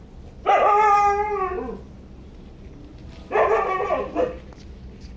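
Two drawn-out, pitched animal calls, each about a second long, the first just after the start and the second past the middle.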